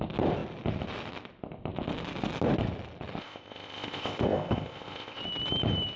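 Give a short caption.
A fireworks battery firing: a run of sharp bangs and pops.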